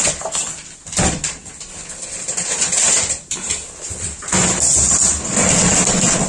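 Sheets of patterned scrapbook paper rustling as they are handled, then scuffling and bumping noises, loudest for about two seconds near the end, with a dog whimpering faintly at times.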